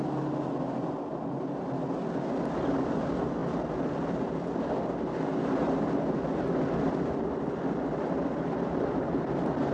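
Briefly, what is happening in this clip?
Open-top car driving at steady speed, its engine running evenly under a constant rush of wind.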